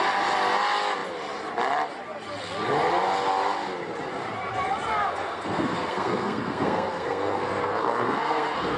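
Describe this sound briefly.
Engines of off-road 4x4 competition vehicles revving hard in deep mud, the pitch climbing and falling again and again.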